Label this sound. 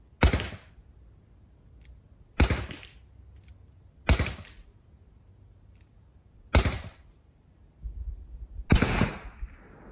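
air pistol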